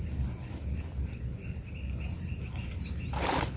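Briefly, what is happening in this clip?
Hand trowel scooping and scraping soil into a plastic plant pot.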